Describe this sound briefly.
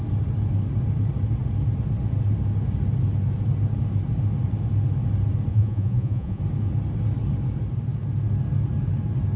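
Steady, loud cabin roar of an Airbus A350-1000 in flight: the Rolls-Royce Trent XWB engines and rushing airflow heard from a window seat, a deep rumble with a faint steady whine above it.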